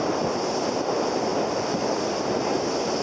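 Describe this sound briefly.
Steady rush of sea water along the hull of an inflatable boat under way, with wind on the microphone.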